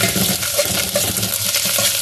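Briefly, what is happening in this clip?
Food frying in an aluminium pot on a gas burner while a metal spoon stirs and scrapes against the pot.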